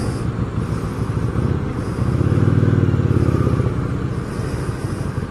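Kawasaki VN800 Drifter's V-twin engine running at low revs with a pulsing rumble, a little louder for a second or two around two and a half to three and a half seconds in as the bike creeps along in queuing traffic.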